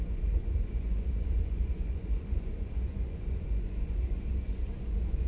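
Room tone of a large gymnasium holding a hushed, standing crowd: a steady low rumble with a faint wash of room noise and no voices.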